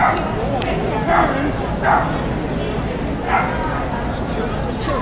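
A dog barking in short, sharp yaps, four times at roughly one-second intervals, over the murmur of voices in a hall.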